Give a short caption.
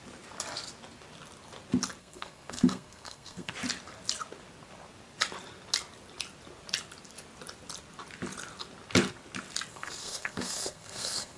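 Close-up eating sounds of rice with milk curry eaten by hand: chewing and wet mouth smacks, heard as many short, irregular clicks.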